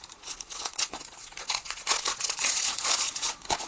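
Cellophane shrink-wrap being torn and peeled off a plastic Blu-ray case: irregular crinkling and crackling, getting busier after about two and a half seconds.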